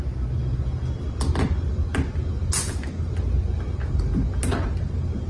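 Hands handling the interior unit of a smart deadbolt on a door: a few light plastic and metal clicks and knocks, the loudest a sharp snap about halfway through and another click near the end.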